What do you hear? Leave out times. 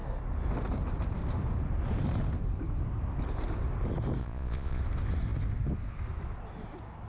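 Mountain bike ridden fast down a rough dirt trail, with rushing wind on the microphone, tyres on loose dirt, and frequent knocks and rattles from the bike over bumps and jump landings.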